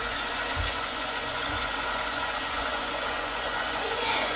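Kitchen range hood extractor fan running, a steady whooshing hum, with a couple of soft low thumps about one and two seconds in.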